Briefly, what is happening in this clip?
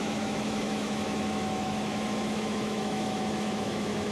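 Log loader's engine running steadily at constant speed, with a strong steady hum under the noise of the machinery.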